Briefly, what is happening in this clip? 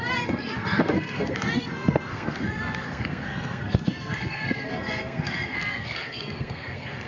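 Many high-pitched voices calling out and cheering over each other at a girls' fastpitch softball game, with no single voice clear.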